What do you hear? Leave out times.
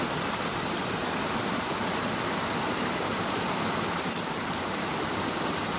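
Steady rushing of river water flowing over rocks, a constant even hiss with no break.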